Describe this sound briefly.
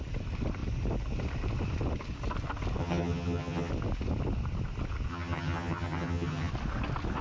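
Wind rushing over the microphone of a mountain bike descending a dirt flow trail, with the bike clattering and rattling over bumps.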